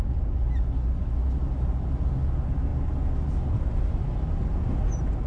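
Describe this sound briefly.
Steady low rumble of a car driving, with engine and tyre noise heard from inside the cabin.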